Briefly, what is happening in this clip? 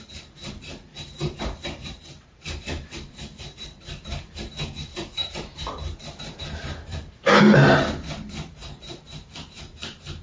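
A small stiff brush scrubbing caked dirt off the flywheel fan vanes of a Husqvarna chainsaw.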